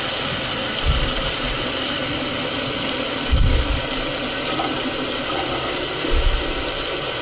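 Kitchen faucet running a steady stream of water straight into a stainless steel sink's drain, the water going down freely without pooling now that the P-trap has been cleared of its clog.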